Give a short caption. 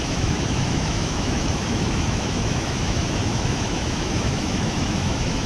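Turbulent floodwater rushing and churning at the foot of a concrete dam wall: a steady, unbroken rushing noise.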